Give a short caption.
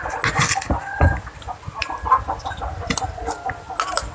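Metal spoon scraping and clicking against a plate of rice sprinkled with Milo powder, with chewing in between. It comes as a few sharp clicks and two short scraping bursts.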